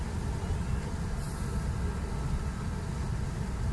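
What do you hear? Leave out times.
Steady low rumble of a long-haul truck's engine and tyres on a wet road, heard inside the cab.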